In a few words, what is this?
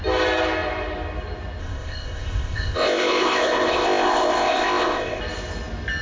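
train horn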